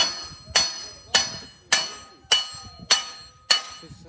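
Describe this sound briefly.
Hand hammer beating a copper sheet over a steel bar.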